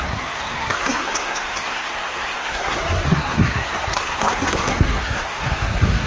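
Breeze buffeting the microphone in gusty low rumbles over a steady wash of water around an inflatable kayak. A few short high chirps sound about a second in.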